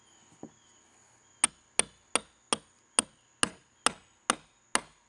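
A hammer driving a 1/2-inch carriage bolt down through a drilled hole in a wooden tabletop, seating the bolt's square neck into the wood. It lands about ten sharp, evenly paced blows, a bit over two a second, starting nearly one and a half seconds in.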